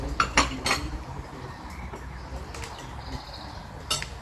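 Tableware at a meal: a few short clicks and clinks of plates, cutlery and glasses, about a second in and again near the end, over a faint low hum.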